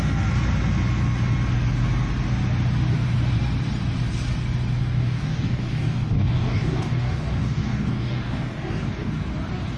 Helicopter flying Mc Donnell Douglas 520N flying
transportation, flying, flight, Helicopter, aviation